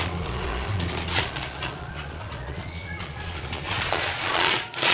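Gift wrapping paper rustling and crinkling as a present is handled and unwrapped, with a few sharper crackles, over a steady low background hum.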